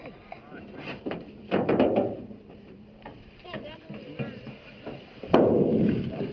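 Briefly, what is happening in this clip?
Children's voices calling out.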